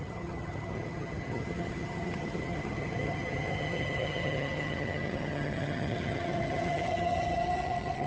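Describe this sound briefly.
Class 379 Electrostar electric multiple unit running past along the platform: a steady rumble of wheels on rail under a traction-motor whine that climbs slowly in pitch as the train gathers speed.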